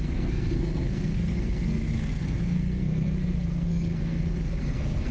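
Steady low engine rumble of heavy road traffic, heard from inside a car.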